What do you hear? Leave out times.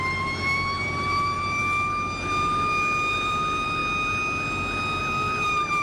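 Fire truck siren in a slow wail.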